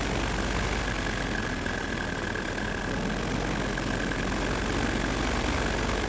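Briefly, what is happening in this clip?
Paramotor engine idling steadily in flight, its propeller windmilling in the airflow while the wing soars on ridge lift.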